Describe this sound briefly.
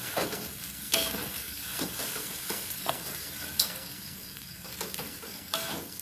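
Instant fried noodles sizzling in a hot wok while a metal spatula stirs and scrapes them.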